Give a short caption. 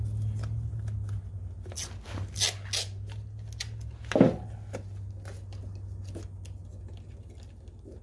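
Painter's tape being handled and pressed into holes in a car's firewall.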